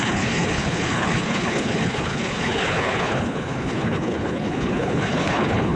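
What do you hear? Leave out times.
A JetBlue Airbus A320-family jet's engines running at takeoff power through its takeoff roll: a loud, steady jet roar.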